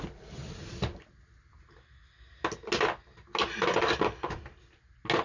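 Rustling, then small plastic makeup items clattering and knocking together in several short bursts, as makeup is rummaged through and picked up.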